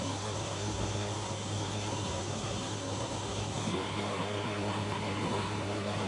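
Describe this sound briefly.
Steady drone of the HC-130J's four turboprop engines and propellers heard inside the cockpit, with a strong low hum from the propellers. The tone and loudness shift abruptly a few times.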